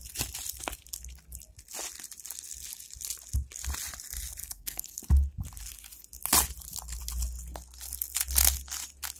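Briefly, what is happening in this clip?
Thin plastic bag wrapping crinkling and rustling as hands pull and work at it, in irregular crackly bursts with scattered sharp clicks of handling.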